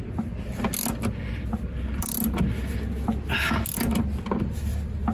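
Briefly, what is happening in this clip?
Ratchet wrench clicking and metal tools clinking in short separate bursts as the upper ball joint nut is tightened, over a low steady hum.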